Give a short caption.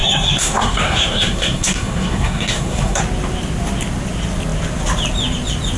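Cat crunching dry kibble from a steel bowl, with sharp clicks now and then.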